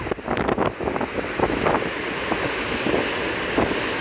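Wind buffeting the microphone, gustiest in the first second, over the steady rushing hiss of a ferry's churning propeller wake.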